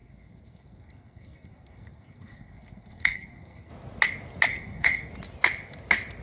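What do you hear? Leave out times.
A wooden baton striking the spine of a Holtzman's Baby Bloodline knife, batoning it down through a stick to split kindling.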